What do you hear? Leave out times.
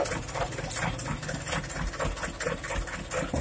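Mitsubishi Canter dump truck's diesel engine idling with an even, clattering beat.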